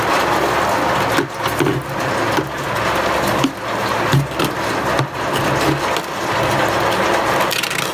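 Handling noise of a plastic scoop being fitted under a windowsill and over a plastic bucket: scattered light knocks and rubbing against a steady hiss.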